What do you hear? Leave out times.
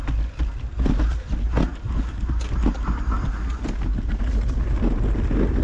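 Wind buffeting the microphone over a mountain bike rolling down a rough trail: a steady low rumble with many scattered knocks and rattles from tyres hitting rocks and the bike jolting.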